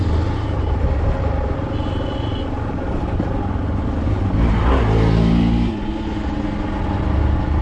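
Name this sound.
motorcycle engine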